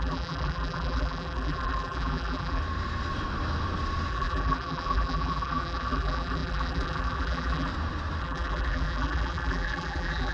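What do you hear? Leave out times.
Rental go-kart running at speed, heard from onboard: a steady motor drone over a heavy low rumble, with faint whining tones that drift slowly up and down in pitch.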